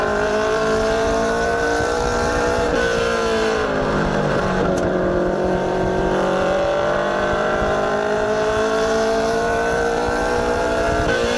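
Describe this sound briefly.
Ministock race car engine at racing speed, heard from inside the cockpit.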